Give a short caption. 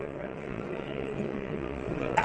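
A solid-fuel boiler's steel cleanout hatch cover is unscrewed and taken off.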